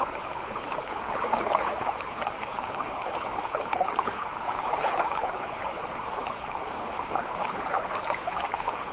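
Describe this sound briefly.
Water splashing and gurgling along a kayak on a moving creek.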